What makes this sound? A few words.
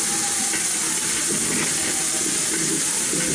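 hiss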